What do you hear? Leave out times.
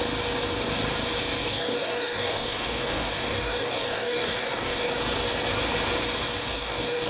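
Eurocopter EC135 twin-turbine helicopter running on the ground with its main rotor turning ahead of lift-off. It gives a steady turbine whine with one constant tone, a strong high hiss and a low rumble.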